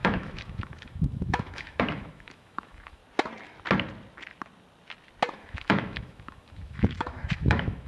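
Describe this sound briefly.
A tennis ball hit hard against a practice rebound wall: a fast, uneven run of sharp pops from racket strikes, the ball smacking the wall and bouncing on the hard court, with shoe scuffs as the player moves.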